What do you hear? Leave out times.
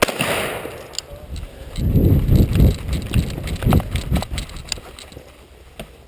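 Knight's Armament SR-15 5.56 mm rifle fired in several strings of quick, sharp shots.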